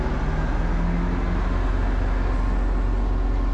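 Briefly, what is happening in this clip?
Lorry's diesel engine running steadily to drive the hydraulics of a truck-mounted loading crane that is being worked by radio remote.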